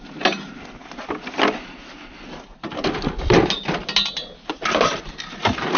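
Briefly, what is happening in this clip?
Discarded electric fans being picked up and handled.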